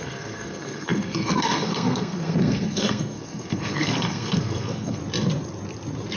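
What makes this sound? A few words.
spoon in pot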